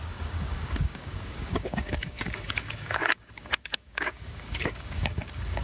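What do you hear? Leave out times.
A steady low rumble with scattered small clicks and rustles from hand-held handling of the camera and multimeter test leads.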